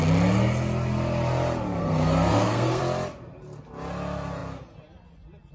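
A supercar's engine revving hard as the car accelerates past, the revs dipping about one and a half seconds in and climbing again. The engine cuts back, gives one more short burst of revs about three and a half seconds in, then fades away.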